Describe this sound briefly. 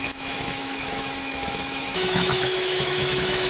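Polaris electric hand mixer whirring as its beaters whip eggs into a foam in a glass bowl, in four runs separated by short silences.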